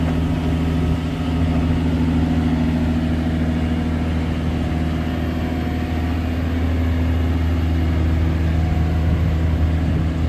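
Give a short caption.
Diesel engine of a Vermeer Navigator horizontal directional drill running steadily with a deep hum.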